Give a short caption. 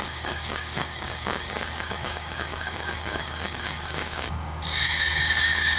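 Pencil die grinder with a grey abrasive point spinning at high speed, a steady high whine and hiss as it grinds and blends the grip safety into a 1911 pistol frame.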